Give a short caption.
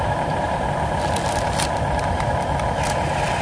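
Electric motors and plastic gearboxes of toy remote-control construction models (an excavator and a dump truck) whirring steadily as they drive and move.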